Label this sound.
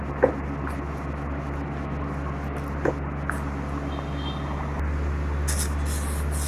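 stirring stick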